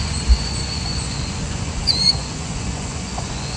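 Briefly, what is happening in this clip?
Ford Super Duty pickup with a 6.7 L Power Stroke V8 turbo-diesel driving by on a dirt track.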